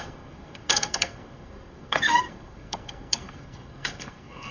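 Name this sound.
hand tool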